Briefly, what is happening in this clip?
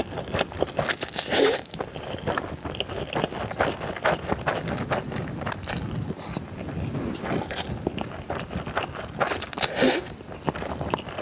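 Close-up mouth sounds of a person eating spicy Buldak fire noodles and curry: wet slurping of noodles, chewing and lip smacks in an irregular stream of sharp clicks.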